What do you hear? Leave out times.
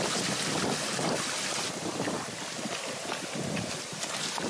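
Water rushing and splashing through a breach in a beaver dam as a rake works at the packed sticks and mud, with scattered sharp clicks and snaps. Wind buffets the microphone.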